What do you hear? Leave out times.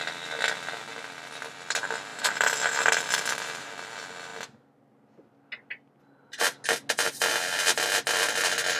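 Arc welder crackling as a heavy tack weld is laid on steel trailer hitch tube.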